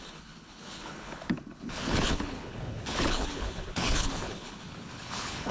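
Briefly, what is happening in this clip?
Clear plastic tackle boxes being handled and opened, giving irregular clattering knocks in short clusters.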